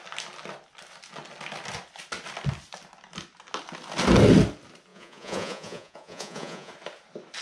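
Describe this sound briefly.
A sack crinkling and rustling as dry cement powder is tipped and poured into a plastic bucket for pointing mortar.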